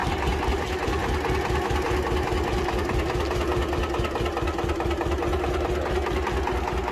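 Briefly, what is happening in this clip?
The engine of a motorised sugarcane-juice cart, the one engine that both moves the cart and drives its cane crusher, running steadily at a low, even pace with a pulsing rumble.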